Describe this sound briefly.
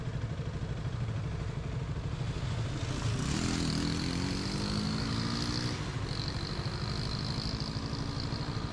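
KTM Duke 200 single-cylinder engine running steadily under way, with road noise.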